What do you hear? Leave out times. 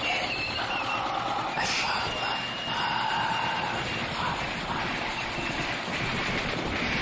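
Several car horns sounding in long, overlapping blasts at different pitches over the noise of slowly passing cars.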